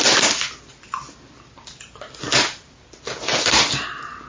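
A kettle-cooked potato chip being chewed: a few faint crunches with quiet gaps between them.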